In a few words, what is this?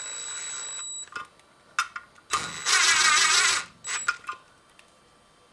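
cordless drill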